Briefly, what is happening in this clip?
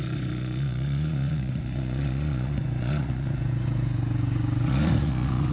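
Kawasaki four-wheeler's engine pulling away and growing fainter as the quad rides off.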